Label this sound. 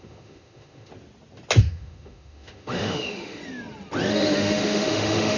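vacuum cleaner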